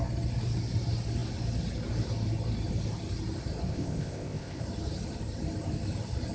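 Helicopter turbine engine running at idle on the pad: a steady low hum with a thin, high, constant whine above it.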